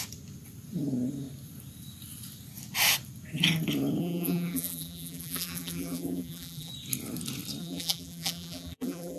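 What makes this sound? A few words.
cat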